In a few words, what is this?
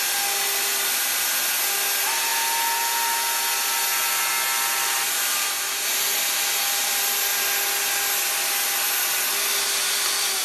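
router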